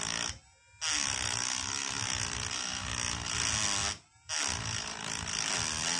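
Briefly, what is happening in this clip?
Battery-powered vibrating engraving pen buzzing as its tip scratches across a metal medal, its pitch wavering under the pressure of writing.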